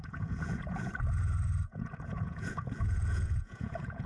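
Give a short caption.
Underwater noise on the lake bottom: heavy, uneven low rumbling and knocking, with scrapes and clicks as the diver moves over the sand.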